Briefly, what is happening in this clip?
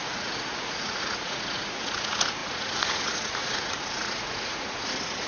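Young gray tabby cat purring steadily while being stroked.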